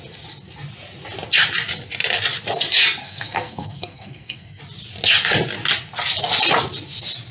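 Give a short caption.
Pages of a hardcover picture book being turned and handled: a series of short papery rustles and rubs as the pages flip and slide under the hands.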